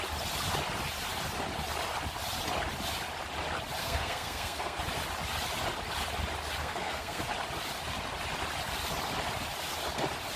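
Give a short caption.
Wind buffeting the microphone and water rushing along the hull of a moving motorboat, with the outboard's low steady drone underneath.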